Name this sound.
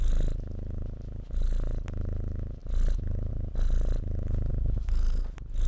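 cat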